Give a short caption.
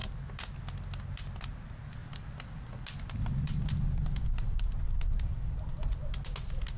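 Wood fire crackling.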